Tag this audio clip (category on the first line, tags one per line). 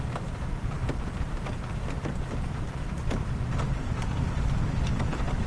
Sound effects > Other
raindrop
raindrops
raining